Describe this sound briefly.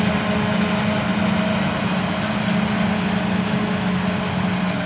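John Deere self-propelled forage harvester chopping maize for silage, with a tractor and trailer running alongside: a steady machine drone with a strong low hum.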